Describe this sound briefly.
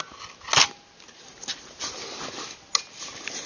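Hatsan Striker Edge break-barrel air rifle being handled after loading a pellet: a small click.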